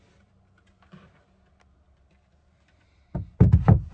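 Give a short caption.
Wooden boards and a plywood panel being handled and set on a 2x4 frame: scattered knocks, thunks and scrapes of wood.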